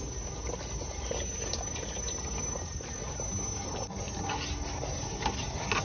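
Starch slurry poured into hot coconut milk in an aluminium pot and stirred with a metal ladle: liquid swishing and swirling, with a few light knocks of the ladle against the pot.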